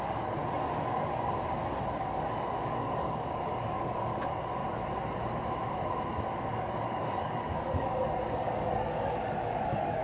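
Taipei Metro C371 train running in a tunnel, heard from inside the car: a steady rumble of running noise. About seven seconds in, a tone begins to fall in pitch as the train starts to slow for the next station.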